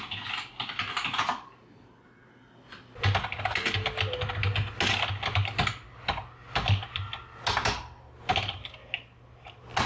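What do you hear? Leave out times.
Typing on a desktop computer keyboard.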